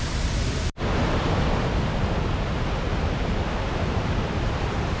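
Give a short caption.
Steady, loud rushing roar of a large waterfall, heavy muddy water pouring over a rock lip.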